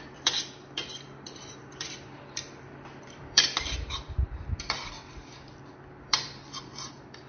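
Metal fork and spoon clinking and scraping against a plastic plate while scooping up leftover noodles, in irregular separate knocks. The loudest comes about three and a half seconds in, with a dull thump.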